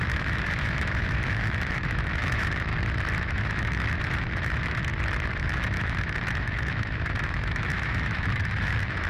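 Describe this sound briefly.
KTM 530 EXC-R single-cylinder four-stroke enduro motorcycle engine running steadily at cruising speed, with wind noise over the helmet camera's microphone.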